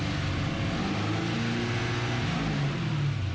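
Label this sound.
car engine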